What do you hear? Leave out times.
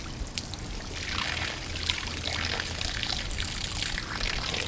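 Stream of water from a garden hose pouring steadily and splashing onto the water's surface.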